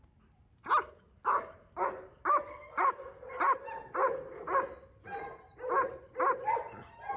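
German Shepherd barking repeatedly, about two barks a second, starting about a second in.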